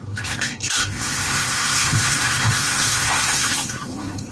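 Water running from a kitchen tap for about three seconds as a steady hiss, starting with a sharp click.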